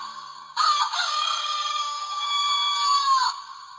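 A rooster crowing: the tail of one crow just as it starts, then a second long crow of almost three seconds that dips slightly in pitch at its end and fades away.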